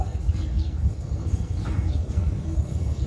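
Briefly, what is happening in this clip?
Diesel-hauled freight train approaching.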